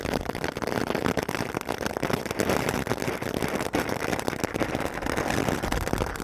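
Ajanta 'Free Fire' ground fountain firework burning, spraying sparks with a dense, continuous crackle.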